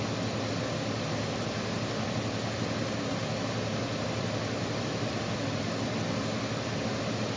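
Steady low hum with a faint hiss underneath: room background noise with no distinct events.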